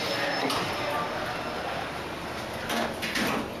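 Otis elevator car doors sliding shut, with a short knock about half a second in and a brief, louder noise about three seconds in.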